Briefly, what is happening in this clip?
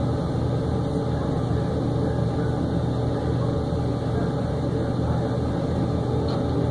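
Flatbed tow truck's engine idling steadily with a low, even hum while its bed is tilted down for loading.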